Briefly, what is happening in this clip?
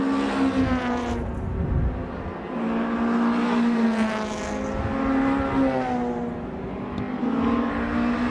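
Several vintage small-engined sedan race cars at full throttle.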